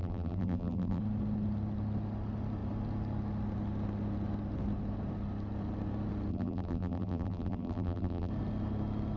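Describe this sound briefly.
Triumph Tiger 800 XCA's three-cylinder engine running at a steady speed while the motorcycle is ridden, its pitch holding nearly constant.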